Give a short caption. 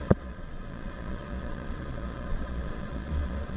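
Caterpillar C15 diesel of a boom truck running steadily to drive the crane's hydraulics as the boom swings and lowers, under a low, gusty rumble of wind on the microphone.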